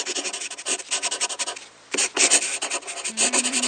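Pen scratching on paper in quick strokes, coming in bursts with a short pause midway. A low held note comes in near the end.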